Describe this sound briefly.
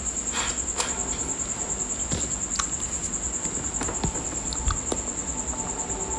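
An insect, likely a cricket, chirping steadily with a high, even, fast pulse. A few soft clicks and crinkles come from the plastic piping bag as buttercream is squeezed out.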